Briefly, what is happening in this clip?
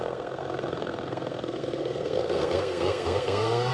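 Two-stroke chainsaw running at full throttle while cutting through a log, its engine note sagging under load and recovering several times. Near the two-thirds mark the revs drop and climb again.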